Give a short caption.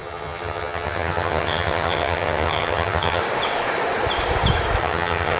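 Shallow creek running over rocks.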